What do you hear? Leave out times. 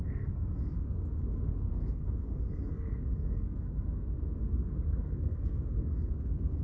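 Steady low outdoor rumble by the water, with a few faint short ticks.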